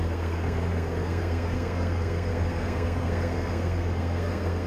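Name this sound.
vehicle engine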